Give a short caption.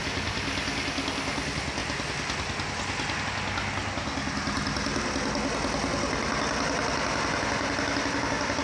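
A vehicle engine running steadily with a fast, even throb.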